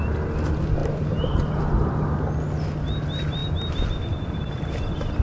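Small songbirds chirping outdoors: a few short high chirps near the start, then a quick run of about six chirps running into a brief trill a little after two and a half seconds in. A faint steady low hum sits underneath.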